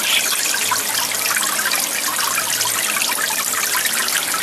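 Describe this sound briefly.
Water trickling steadily in a small garden fish pond, an even splashing hiss.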